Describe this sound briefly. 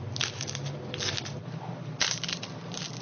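Hands squeezing and kneading slime: sticky crackling with many sharp clicks and pops.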